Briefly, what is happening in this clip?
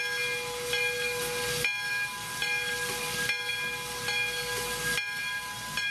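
Steam whistle of a 1919 Baldwin 4-6-2 Pacific steam locomotive, Santa Fe #3415, over a steady hiss of steam.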